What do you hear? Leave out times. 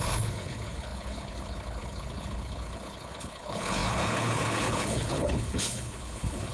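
Heavy diesel earthmoving machinery working.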